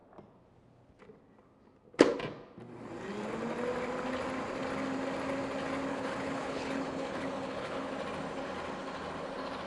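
Arno stand mixer: a sharp click about one and a half seconds in, then its motor spins up, rising in pitch for about a second, and runs steadily with the beaters whisking a thin cake batter.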